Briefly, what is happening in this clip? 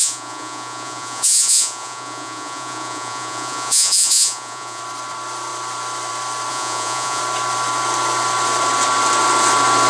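Mill-drill spindle motor running with a steady hum and whine while a two-flute end mill is fed down into a cast-iron lathe saddle to cut an oil hole. Short sharp bursts of hiss break in several times.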